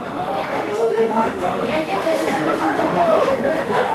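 Crowd chatter: many people talking at once at a steady moderate level, with no single voice standing out.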